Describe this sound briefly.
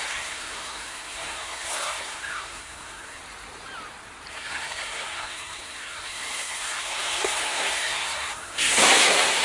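Sea waves breaking on a beach in a slow rolling cycle.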